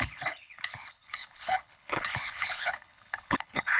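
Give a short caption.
Electric ECX Barrage Gen2 RC crawler on the slick painted hood of a car: a few short, irregular scuffs and clicks.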